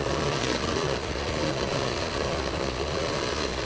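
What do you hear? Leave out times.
Ski-Doo Summit snowmobile engine running as the sled rides along, its pitch wavering up and down with the throttle over a steady rush of noise.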